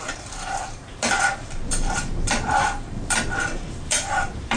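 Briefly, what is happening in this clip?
Metal spatula stirring popcorn kernels in hot oil around a nonstick wok.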